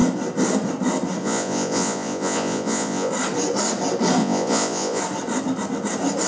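Hand rasp filing the edge of a cut-out in a thin wooden frame: rapid, even back-and-forth scraping strokes that stop shortly before the end.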